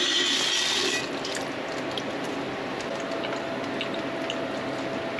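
A person eating a soft, wet mash of tofu and cereal: a short squelchy, wet burst in the first second, then faint chewing with small lip smacks.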